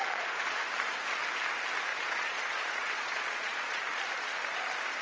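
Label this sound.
crowd applause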